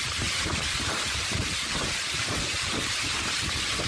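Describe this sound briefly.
Heavy rain pouring down steadily in a strong gusting wind. The rain is a dense, even hiss, and frequent short low rumbles of wind buffet the microphone.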